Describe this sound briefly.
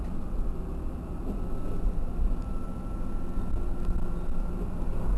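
TH2100 diesel railcar's engine running under power as the train pulls away, heard from inside the cab.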